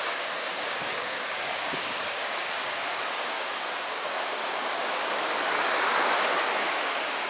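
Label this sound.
surf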